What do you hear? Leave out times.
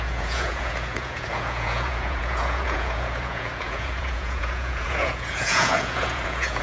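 Hockey skate blades carving and scraping on rink ice, with several louder, longer scrapes from hard stops or sharp turns, over a steady low hum.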